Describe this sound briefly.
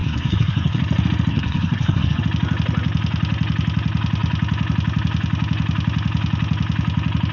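Yamaha SRL 115 Fi (Lagenda 115 Fi) fuel-injected single-cylinder four-stroke engine idling steadily with an even beat. It now starts and runs after a fuel pump that gave the injector too little pressure was sorted out.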